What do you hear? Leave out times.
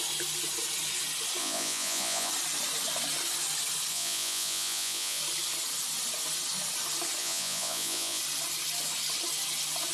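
Bathroom sink tap running in a steady stream, the water pouring onto a puppy's fur held in cupped hands.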